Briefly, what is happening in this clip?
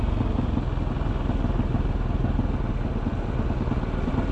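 Off-road motorcycle engine running steadily while riding a dirt road.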